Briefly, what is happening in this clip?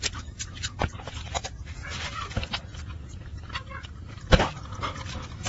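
Mostly near silence with faint scattered clicks and crunches from channel-lock pliers gripping and turning a spin-on oil filter to loosen it.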